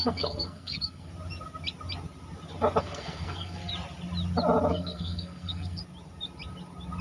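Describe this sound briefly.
Day-old chicks peeping, many short high chirps repeated throughout, with a few lower, longer calls in between over a steady low hum.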